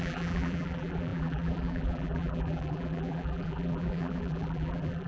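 Steady din of a large railway station hall: a constant low hum with a faint murmur of voices.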